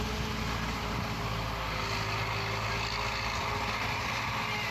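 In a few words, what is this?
tractor engine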